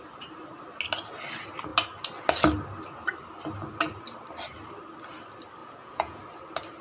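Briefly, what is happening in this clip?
A steel spoon stirring thick semolina and curd batter in a stainless steel vessel. It scrapes and clinks irregularly against the metal sides, with wet squelches of the batter.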